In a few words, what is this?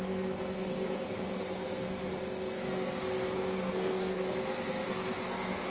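ferry engine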